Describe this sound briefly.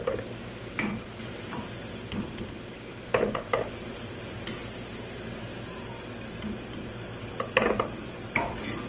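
Slotted metal spatula clinking and scraping against a frying pan and the rim of a mesh strainer as fried onion slices are lifted out of the oil, over a faint steady sizzle of hot oil.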